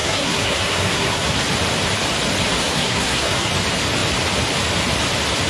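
Waterfall pouring into a rock pool: a steady, unbroken rush of water splashing onto the pool's surface.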